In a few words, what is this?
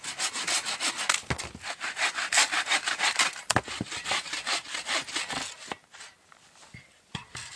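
hand saw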